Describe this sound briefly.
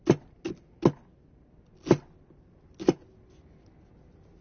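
Knife chopping red onion on a wooden cutting board.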